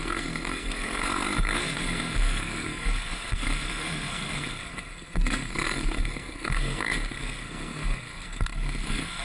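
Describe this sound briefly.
Dirt bike engine revving up and down hard as it is raced over a rough dirt trail, heard from the rider's helmet camera, with scattered knocks from the bike hitting bumps and stones.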